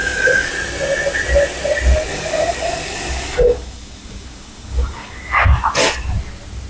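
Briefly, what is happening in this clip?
Tap water running into a tall glass vase at the kitchen sink, with a tone that rises slowly in pitch as the vase fills.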